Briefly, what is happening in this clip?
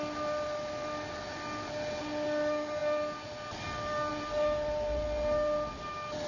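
CNC wood-carving router's spindle running with a steady high whine as the bit cuts relief patterns into a wooden panel, over a hiss of cutting noise.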